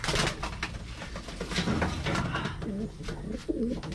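Racing pigeons cooing, low repeated coos from about two seconds in, after a brief flurry of wing flapping and rustling near the start as a bird is taken from its nest box.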